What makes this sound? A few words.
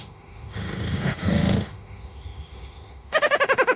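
lion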